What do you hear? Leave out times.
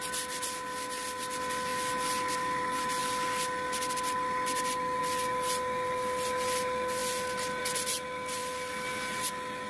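Hand sanding of a CNC-carved MDF panel.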